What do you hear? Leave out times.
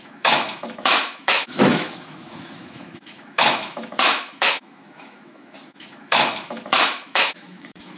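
A small ball repeatedly striking an over-the-door mini basketball hoop's plastic backboard and rim, and bouncing.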